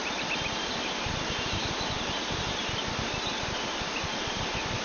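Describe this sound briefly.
Outdoor ambience at the nest: a steady hiss with a faint constant hum under it, and many short, high chirps of small birds scattered throughout.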